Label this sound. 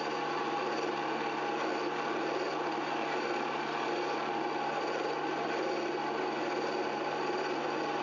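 lathe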